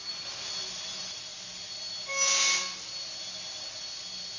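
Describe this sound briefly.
CNC machine spindle face-milling metal with a 2-inch shell mill at high speed: a steady hum and hiss.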